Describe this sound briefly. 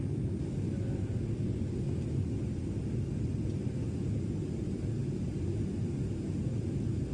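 Airliner cabin noise during the descent: the jet engines and rushing air make a deep, steady rumble with no change.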